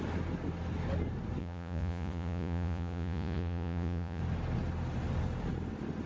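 Passenger boat's engine running steadily, a low even hum heard on board, over a steady rushing hiss.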